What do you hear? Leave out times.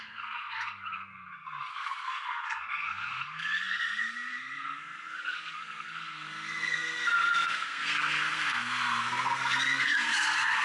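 BMW E46 coupe drifting.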